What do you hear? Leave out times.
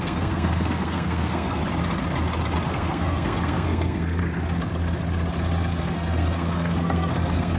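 Kubota rice combine harvester's engine running steadily as it harvests, a loud, even low drone.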